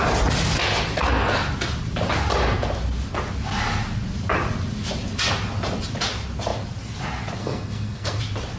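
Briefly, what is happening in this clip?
Fistfight scuffle: repeated thuds, slams and knocks of blows and bodies.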